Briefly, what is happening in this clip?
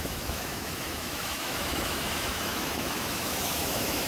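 Rough surf breaking and washing in a steady rush, with wind rumbling on the microphone.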